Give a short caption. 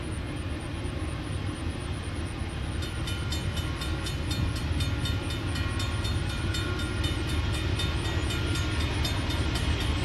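Norfolk Southern freight train's diesel locomotives approaching, the engine rumble and rail noise growing steadily louder.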